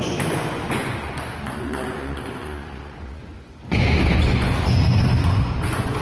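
Table tennis rally: the ball clicking off the bats and the table in a sports hall. About three and a half seconds in, a sudden much louder, low-heavy noise sets in for a second or two over the clicks.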